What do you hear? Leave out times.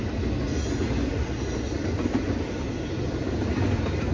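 Double-stack intermodal freight train's well cars rolling past at a steady speed, a continuous rumble of steel wheels on the rails.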